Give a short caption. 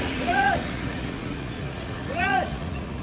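Street traffic.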